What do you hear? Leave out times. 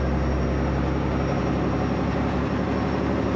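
International 9900 heavy truck's diesel engine running steadily as the truck drives, heard from inside the cab.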